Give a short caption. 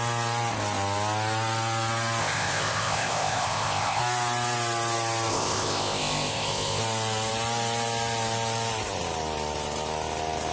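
Large two-stroke chainsaw ripping lengthwise through a timber beam, running flat out under steady load.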